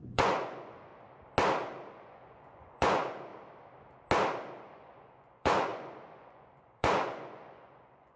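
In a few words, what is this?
pistol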